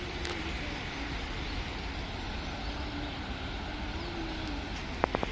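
Steady rush of turbulent river water below a barrage's open sluice gates, with a low rumble, a faint wavering engine hum from a small boat on the river, and three quick clicks near the end.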